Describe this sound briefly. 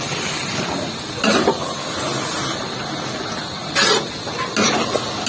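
A metal spoon stirs and scrapes thick grated santol in coconut milk inside an aluminium pot, knocking sharply against the pot several times.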